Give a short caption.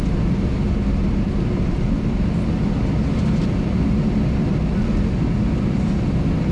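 Steady low cabin rumble inside an Airbus A320 on the ground with its engines at idle, heavy in the bass and even in level.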